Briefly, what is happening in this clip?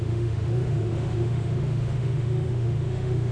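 Polaris RZR side-by-side engine running at an even speed, heard from inside the cab: a steady low drone whose pitch holds level.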